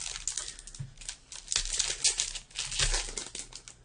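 Foil wrapper of a baseball card pack being pulled open and crinkled by hand: irregular crackling, with a couple of soft thuds.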